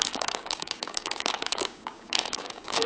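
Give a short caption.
Thin plastic parts bags crinkling and crackling as they are handled and opened.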